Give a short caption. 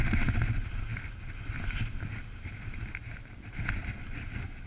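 Wind buffeting the camera's microphone during a ski descent, with skis hissing over the snow.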